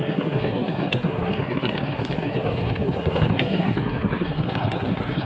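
Water sloshing and splashing against a small wooden outrigger boat and its bamboo outrigger, a steady wash of water noise with small scattered clicks.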